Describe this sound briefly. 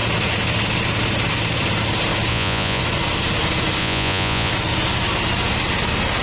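Sawmill machinery running steadily without cutting, with a constant low hum while a log is loaded onto the carriage.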